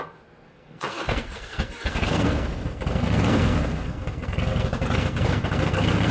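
2000 Harley-Davidson Softail Night Train's 88 cubic inch V-twin, fitted with a Vance & Hines exhaust and an open air intake, is started about a second in after a faint click. It then runs and is revved with the throttle several times.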